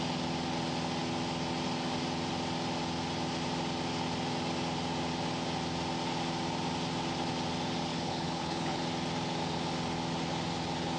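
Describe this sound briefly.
A single-engine light aircraft's piston engine and propeller drone steadily in flight, heard from inside the cockpit.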